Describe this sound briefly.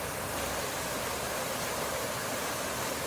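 Fountain water splashing steadily: several vertical jets falling back into the basin in an unbroken rush.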